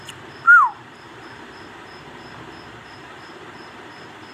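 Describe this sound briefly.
Four quick sharp clicks.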